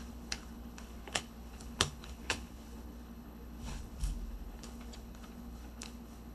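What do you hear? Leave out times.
Irregular sharp clicks and snaps of glossy Prizm basketball cards being flipped through one by one in gloved hands, with the handling of a card in a plastic sleeve.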